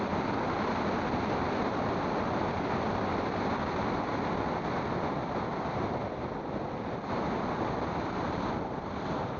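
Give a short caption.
Steady rushing wind noise on the microphone of a moving vehicle-mounted camera, mixed with road noise.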